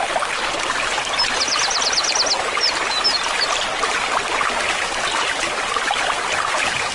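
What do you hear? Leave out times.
A brook running and trickling steadily over stones.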